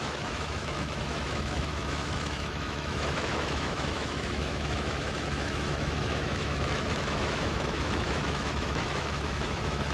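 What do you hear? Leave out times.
Motorcycle engine running steadily at cruising speed under a heavy rush of wind on the microphone.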